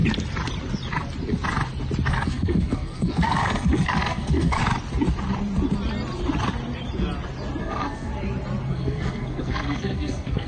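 Holsteiner horse cantering on grass turf: hoofbeats and short regular sounds about every half second in time with its strides, loudest about three to five seconds in.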